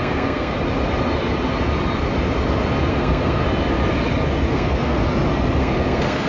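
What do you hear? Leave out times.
Turbofan engines of an American Eagle Embraer ERJ regional jet running at taxi power: a steady jet rumble and hiss.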